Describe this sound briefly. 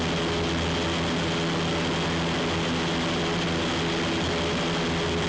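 Indoor vertical wind tunnel running at flying speed: a loud, steady rush of air from the tunnel's fans, with a steady hum of fan tones under it.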